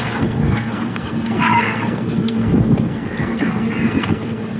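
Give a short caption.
Wind buffeting the microphone on a small fishing boat over a steady low mechanical hum, with a few sharp knocks and rattles as a red drum is brought into a landing net.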